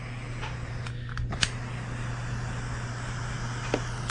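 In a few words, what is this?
butane torch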